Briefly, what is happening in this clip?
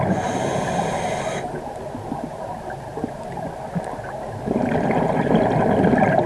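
Scuba diver breathing through a regulator underwater: a short hiss on each inhale and a longer bubbling rush of exhaled air.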